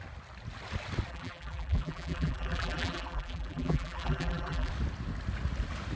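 Wind gusting across the microphone in heavy low buffets, over the steady wash of small waves lapping at a lakeshore.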